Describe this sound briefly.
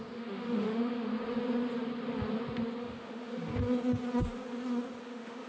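A swarm of honey bees buzzing close by, a steady low hum throughout, with a few scattered short knocks and bumps.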